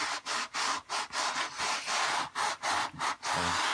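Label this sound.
cloth rubbing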